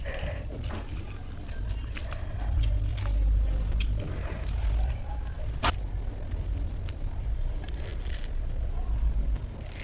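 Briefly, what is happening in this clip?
Hand mixing rice with dal and fried chili chips on a steel plate, heard close up.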